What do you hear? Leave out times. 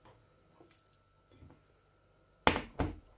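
Short scrapes and knocks of utensils at a stovetop pan, in two clusters.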